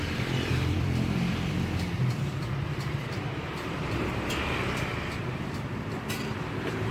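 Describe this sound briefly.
Street traffic.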